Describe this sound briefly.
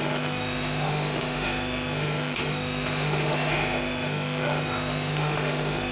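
Steady electrical mains hum.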